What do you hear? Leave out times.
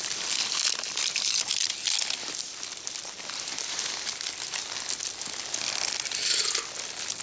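Irregular crinkling and rustling of nylon: a down sleeping bag and rain jacket moving as a person shifts and works with her hands.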